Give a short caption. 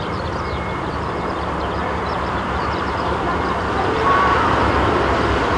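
Steady low rumble of distant jet airliner engines on an airfield, with a few faint bird calls.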